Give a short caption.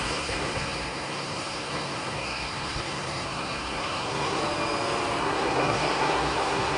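Foxtech Mantis octocopter in flight: eight brushless motors (4822, KV390) spinning 14-inch carbon-fibre propellers, making a steady multi-rotor buzz.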